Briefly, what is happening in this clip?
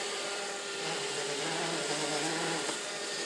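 Robot vacuum cleaner running: a steady motor whir with a high hiss and a few constant whining tones.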